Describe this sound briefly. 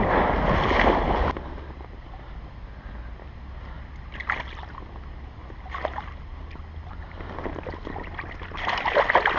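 Splashing water in a shallow stream while a landed trout is handled in a landing net.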